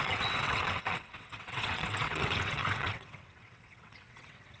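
Diesel fuel poured from a plastic jug into the near-empty fuel tank of a small diesel engine, a faint steady trickle and splash that dies away about three seconds in.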